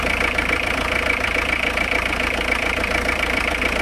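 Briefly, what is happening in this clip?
Citroën C25 motorhome engine idling steadily just after starting, heard up close in the open engine bay.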